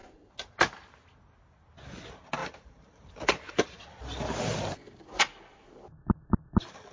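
Skateboard tricks on concrete: a string of sharp pops and clacks as the board's tail strikes and the wheels land, three in quick succession past the middle, with about a second of wheels rolling or scraping on concrete around halfway through.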